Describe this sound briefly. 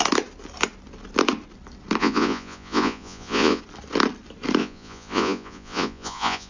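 Hard ice being bitten and crunched between the teeth, a quick series of sharp crunches with chewing.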